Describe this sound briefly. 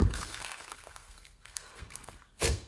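Hands folding and kneading sticky slime mixed with clay, glitter and foam beads in a glass dish. It starts nearly quiet.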